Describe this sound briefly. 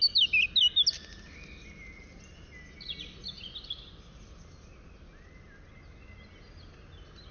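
Songbirds singing.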